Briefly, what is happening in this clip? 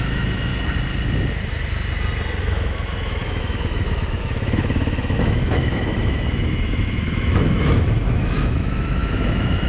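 Motorcycle engine running as the bike rides along: a steady rumble with a whine that dips in pitch.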